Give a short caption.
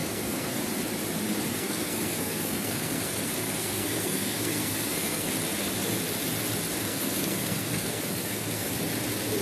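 Märklin H0 analog model train running along the track.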